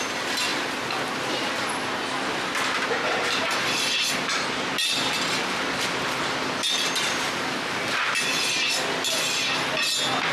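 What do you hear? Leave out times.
Scallion pancake frying in oil in a round pan with a steady sizzle, while a metal spatula scrapes and knocks against the pan in repeated short strokes.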